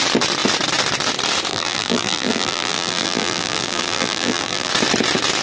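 Ground firework fountain spraying sparks: a steady, loud hiss with dense crackling.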